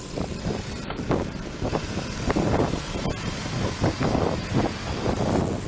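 Wind buffeting the microphone of a camera on a moving road bike's handlebars, a loud, irregular rush with rough gusts, over the hum of tyres on asphalt.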